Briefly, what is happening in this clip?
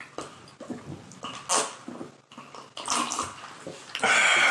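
A person drinking from a disposable cup after eating very spicy food: small swallowing and cup-handling clicks.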